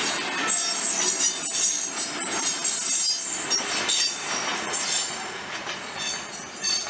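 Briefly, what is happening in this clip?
Loaded freight train rolling past, its steel wheels squealing shrilly and clattering over the rails.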